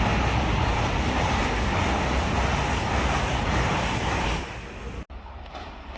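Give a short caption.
Passing trains in a run of short clips cut together, their running noise rumbling and rising and falling.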